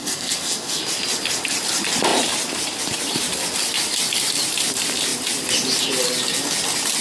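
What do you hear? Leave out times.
Garden sprinkler spraying water, a steady hiss with a fast, even spattering patter.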